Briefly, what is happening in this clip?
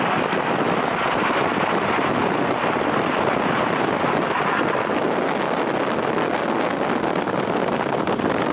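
Steady rushing wind and road noise of cars travelling at highway speed, with wind buffeting the microphone.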